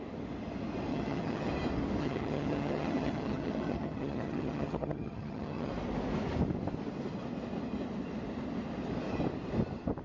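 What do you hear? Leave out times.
Freight train of flatcars carrying wind turbine blades rolling past close by: a steady rumble of wheels on rail with repeated clicking over the rail joints. A faint high squeal from the wheels comes and goes.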